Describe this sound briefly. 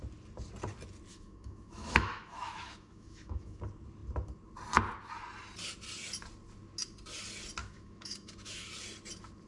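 A chef's knife chops a carrot on a bamboo cutting board, the blade knocking sharply on the wood.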